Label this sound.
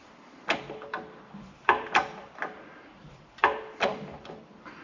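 metal parts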